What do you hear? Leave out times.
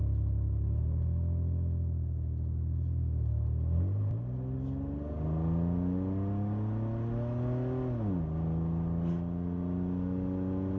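Loud straight-piped exhaust of a 3rd-generation Toyota 4Runner running with no muffler, heard from inside the cab. It idles low.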